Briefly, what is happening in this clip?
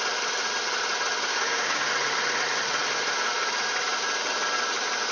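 Metal lathe running steadily with its carriage on power feed, taking a light milling pass.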